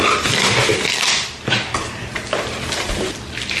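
Rustling and crinkling of paper and plastic packaging being handled inside a cardboard box, in irregular bursts, the loudest about a second in, then quieter.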